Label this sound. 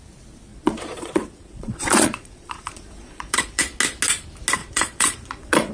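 toy kitchen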